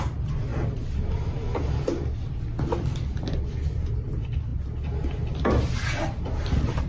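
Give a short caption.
Scattered light metallic clicks and knocks from the clamp and lever parts of a Roddie R8 pipe bursting machine being handled.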